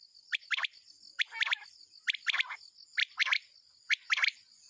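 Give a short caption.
Common quail calling over and over.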